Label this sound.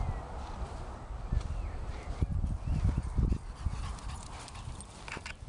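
dog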